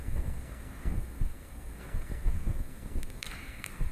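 Irregular low thumps and knocks of handling at the altar, picked up close by the microphone, with two sharp clinks near the end as the altar vessels are handled.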